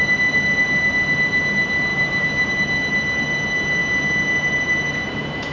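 Station platform departure signal before a Shinkansen leaves: a steady, high, ringing tone that sounds for about six seconds and then cuts off, over a low steady hum.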